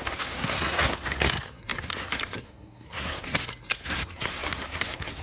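Paper fruit-protection bags on gourd vines crinkling and rustling as they are handled, a dense run of crackles with two short lulls.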